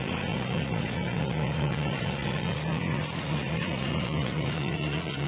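Homebuilt miniature sawmill's motor running with a steady, even hum.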